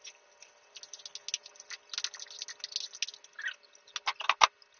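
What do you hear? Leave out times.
Beef frying in a wok, giving off faint crackling and popping.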